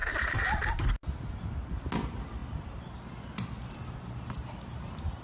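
Loud rumbling outdoor noise that stops abruptly about a second in, followed by a tennis ball bouncing on asphalt a few times, each bounce a sharp tap, as a dog plays with it.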